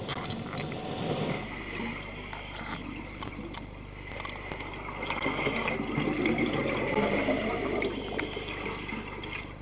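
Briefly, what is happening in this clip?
A scuba diver breathing underwater.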